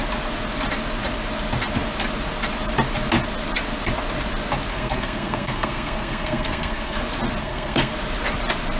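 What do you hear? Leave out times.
Irregular small clicks and clacks of plastic and metal parts being fitted by hand onto a VCR tape-deck mechanism.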